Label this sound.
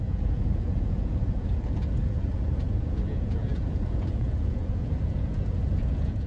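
vehicle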